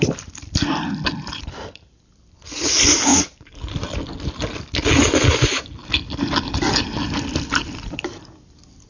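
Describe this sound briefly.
Instant stir-fried noodles being eaten close to the microphone: loud bursts of slurping a handful of times, with quieter wet chewing between and a few brief pauses.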